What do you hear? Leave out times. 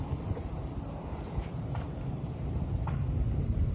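Outdoor ambience: steady insect chirring with a low wind rumble on the microphone and a few faint, short bird-like chirps.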